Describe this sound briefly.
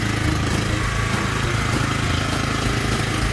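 Ridgid portable generator's small engine running steadily at a constant speed inside its aluminium enclosure.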